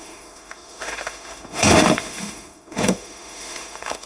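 A caravan toilet's plastic waste cassette being pushed back into its hatch: a loud scraping slide of about half a second near the middle, then a shorter knock about a second later.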